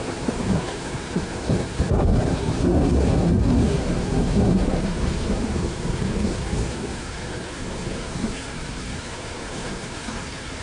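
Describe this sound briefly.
Thunderstorm.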